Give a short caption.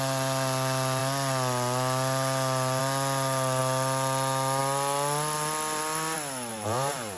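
Mildly ported Homelite Super XL Auto two-stroke chainsaw with a bow bar, running at high revs while cutting through a log.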